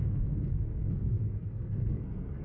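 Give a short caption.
A car driving on a wet road, heard from inside the cabin: a steady low rumble of engine and tyres.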